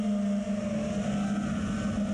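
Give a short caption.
Brushless motors and propellers of a 5-inch FPV racing quadcopter (iFlight Xing 2207 1800KV motors) whining, heard from the onboard camera, the pitch bending up and down with throttle during fast manoeuvring.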